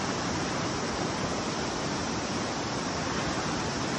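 The Patapsco River rushing fast over rocky rapids: a steady, even rush of whitewater.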